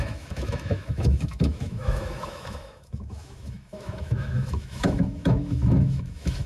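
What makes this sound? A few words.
PVC pipe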